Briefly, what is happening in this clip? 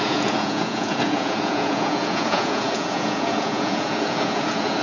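Pieces of triggerfish sizzling on a wire grill rack over hot elements, a steady hiss.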